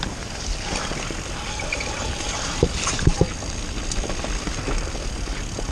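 Mountain bike riding down a rough dirt trail: a steady rumble of tyres and rattling bike, with three sharp knocks in quick succession about two and a half to three seconds in as the bike jolts over the rough ground.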